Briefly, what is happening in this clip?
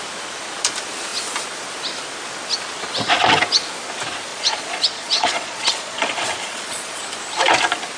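Kittens' paws and claws scrabbling on loose roof slates and timber beams: faint scattered clicks and scrapes.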